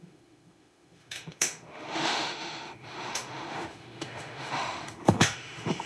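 Handling noise close to a phone's microphone: rustling with a few sharp clicks and knocks, starting about one and a half seconds in.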